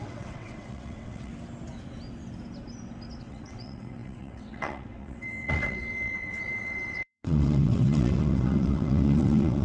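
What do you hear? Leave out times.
A Bombardier Flexity M5000 tram pulls away from a platform, its motor whine falling and fading.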